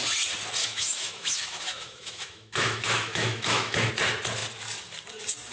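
A polystyrene sheet being pressed and twisted against the rim of a firework mortar tube to cut out a round baffle: repeated rubbing, scraping strokes. A short lull comes about two seconds in, then the strokes start again sharply.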